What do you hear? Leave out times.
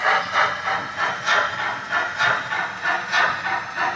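Zimo MX645 DCC sound decoder with a YouChoos A4 sound file in a Hornby OO gauge LNER A4 model, playing steady steam exhaust chuffs through the model's small speaker as the locomotive runs.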